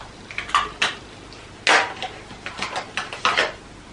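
A series of short clicks and knocks from small makeup cases being handled and pulled out of a bag, the loudest about two seconds in, with a quick run of lighter clicks near the end.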